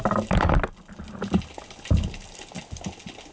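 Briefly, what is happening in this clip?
Water and bubbles heard through an underwater camera: a low, muffled wash with scattered clicks and knocks.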